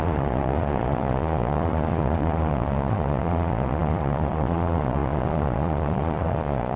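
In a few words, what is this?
aircraft engine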